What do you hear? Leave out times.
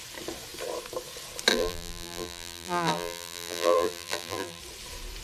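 Wooden spatula stirring and tossing chopped vegetables and egg in a hot oiled wok, over a steady sizzle of frying. The spatula knocks and scrapes against the pan at irregular moments.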